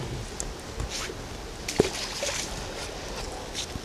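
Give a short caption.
A neodymium magnet thrown into a shallow creek and worked through the water: irregular splashes and sloshing, with scattered short knocks.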